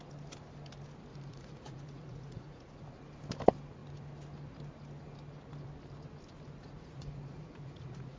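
Small clicks and scratches from needle-nose pliers working on a mini DC fan's plastic hub and circuit board, with one sharper click about three seconds in, over a steady low hum.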